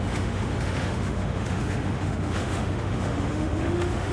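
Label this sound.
boat engine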